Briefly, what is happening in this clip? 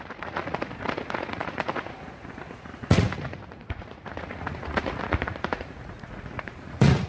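Fireworks display.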